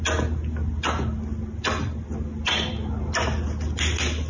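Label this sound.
squeeze bottle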